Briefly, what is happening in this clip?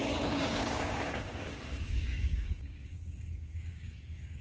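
A mountain bike landing a jump on sandy dirt with a sudden thump.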